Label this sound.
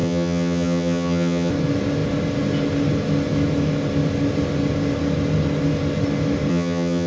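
tower crane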